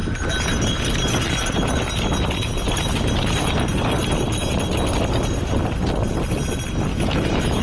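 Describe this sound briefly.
Gravel bike rolling fast downhill on a rocky dirt track: a steady run of crunching and rattling from the tyres hitting loose stones and the bike clattering over the bumps, over a low rumble of wind on the microphone.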